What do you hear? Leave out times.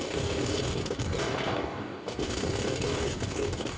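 Grumman F6F Hellcat's Pratt & Whitney R-2800 radial engine being started: the starter cranks the propeller over with quiet regular ticking.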